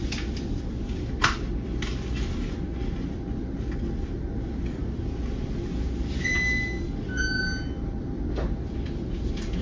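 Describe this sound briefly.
Steady low rumble of a stationary NJ Transit Comet V rail car's onboard equipment, with scattered clicks and knocks.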